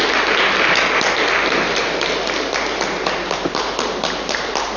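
Audience applause: a dense patter of clapping in the first couple of seconds that thins out into scattered single claps.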